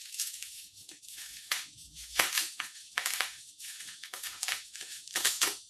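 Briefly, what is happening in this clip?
Plastic bubble wrap crinkling and tearing as it is cut with a folding knife and pulled away from a small box, in an irregular stream of rustles and sharp crackles.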